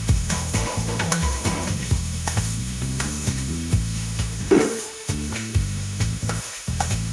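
Chopped onions sizzling as they drop into hot oil in a pan, with a spatula repeatedly scraping and tapping them off a plastic plate into the pan.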